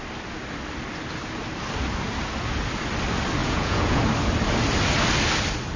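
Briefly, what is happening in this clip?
Underwater rush and hiss of water and bubbles as fin swimmers pass the camera. It swells to its loudest as a swimmer's bubbles sweep right past the lens.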